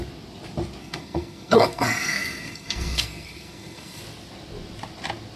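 Plastic door-latch mechanism of an LG dishwasher worked by hand into its locked position, clicking several times, with one loud click about one and a half seconds in followed by a brief high-pitched sound. The clicks come as the latch is set so the door microswitch signals the door closed.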